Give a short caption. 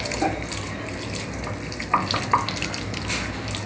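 Hand squeezing and mixing finely chopped raw green mango with salt in a glass bowl: wet, squishy rustling.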